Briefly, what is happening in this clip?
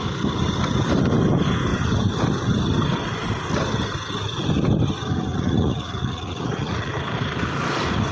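Motor scooter running while being ridden, with its engine noise mixed with wind buffeting the microphone in a steady, fluctuating rumble.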